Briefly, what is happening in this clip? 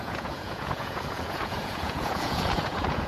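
Freight cars of a long mixed train rolling past: a steady rumble of steel wheels on the rails with clatter and clicks.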